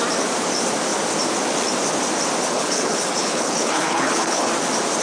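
Meadow insects chirping: a steady run of short, high pulses repeating a few times a second. A brief, louder call breaks in about four seconds in.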